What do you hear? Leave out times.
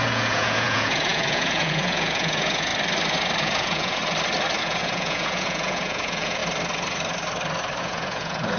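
Heavy diesel engine running steadily with a strong, even note.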